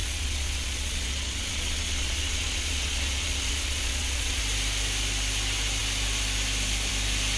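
Steady low electrical hum with an even hiss over it and nothing else, the noise floor of an old video recording.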